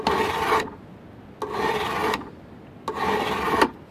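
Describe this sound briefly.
Steel knife blade drawn across a coarse diamond sharpening plate.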